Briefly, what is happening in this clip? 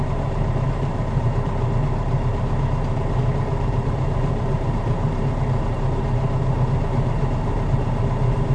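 Kubota tractor's diesel engine idling steadily in neutral, with the rotary cutter's blades disengaged after the mower jammed on buried debris.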